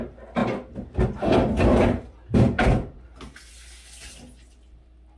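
Water from a kitchen faucet splashing into the sink in a string of loud, uneven bursts as things are rinsed. About three and a half seconds in, a steadier hiss of running water lasts around a second, then fades out.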